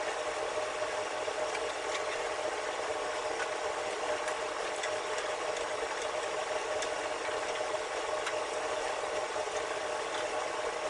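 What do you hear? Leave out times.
Steady mechanical hum of commercial kitchen machinery, with a few light metallic clinks as wok-burner parts are handled over a steel bowl.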